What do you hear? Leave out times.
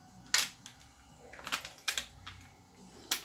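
Irregular light clicks and taps, a dozen or so, from the action and breech of an Umarex HDX 68 CO2 less-lethal shotgun being worked by hand while a ball is stuck in the breech.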